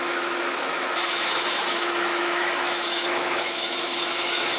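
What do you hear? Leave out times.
Diesel engine of a heavy off-road logging truck running as it pulls its log trailer.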